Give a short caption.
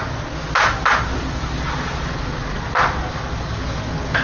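Chalk writing on a blackboard: a handful of short, sharp taps of the chalk against the board, irregularly spaced, over a faint low hum.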